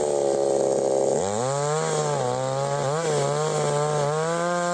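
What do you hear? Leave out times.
Gasoline chainsaw ripping lengthwise down through a log, the engine running at high revs with its pitch wavering under the load of the cut.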